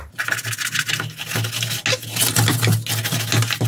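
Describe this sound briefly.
Toothbrush bristles scrubbing a plastic washing-machine detergent drawer in quick, scratchy back-and-forth strokes.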